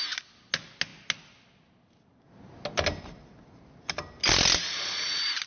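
Cordless impact wrench running in two bursts of about a second each, spinning lug nuts off a trailer wheel's studs, with a steady high whine. A few sharp metallic clicks come between the bursts.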